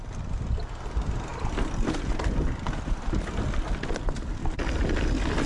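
2021 Santa Cruz 5010 full-suspension mountain bike riding fast down a rocky dirt trail. Tyres roll over the dirt under a steady low rumble, with scattered sharp clicks and knocks from the bike rattling over rocks.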